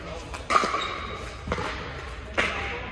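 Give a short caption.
Pickleball paddles hitting a hard plastic ball during rallies.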